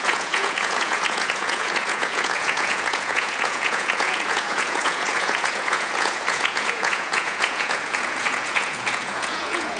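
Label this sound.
applause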